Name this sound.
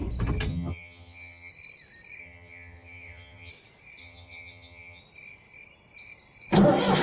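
model tractor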